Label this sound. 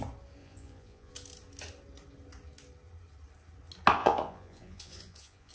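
colander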